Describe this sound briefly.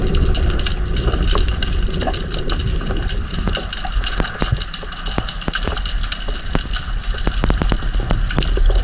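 Underwater sound recorded on a swimming freediver: a low rumble and hiss of water moving past the microphone.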